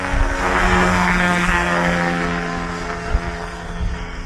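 Align T-Rex 550E DFC electric RC helicopter in flight: a steady motor and rotor whine with rotor hiss that swells louder about a second in, then slowly fades as it moves away.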